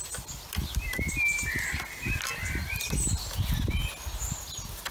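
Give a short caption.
Hand-tool work on a chainsaw: scattered clicks and knocks of a T-handle socket wrench on the bolts of the anti-vibration handle, with small birds chirping throughout.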